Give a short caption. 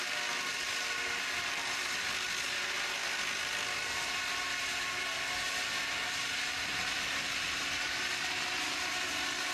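Radio-controlled model helicopter in flight: a steady whine of motor and rotor with several held tones.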